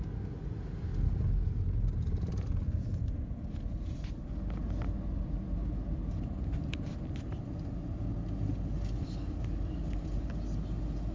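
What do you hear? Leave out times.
Low rumble of a car's engine and tyres, heard from inside the cabin, as it drives slowly over steel loading ramps onto a ferry's car deck.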